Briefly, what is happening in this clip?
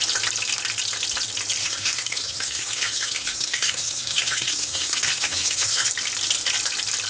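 Tempura deep-frying in a pot of hot oil: a steady, dense crackle and sizzle of oil bubbling around the battered pieces.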